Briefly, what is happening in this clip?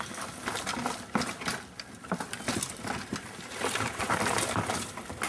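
Mountain bike rolling over rough trail.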